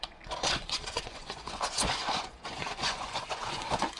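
Cardboard blaster box of trading cards being opened by hand: rustling and scraping of the cardboard flaps, with a sharp snap a little under a second in and another click at about two seconds.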